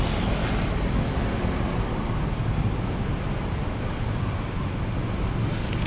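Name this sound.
traffic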